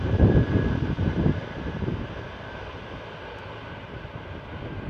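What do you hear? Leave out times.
Four jet engines of a Boeing 747-400 running at taxi power: a steady rushing hiss with a thin high whine held on one pitch.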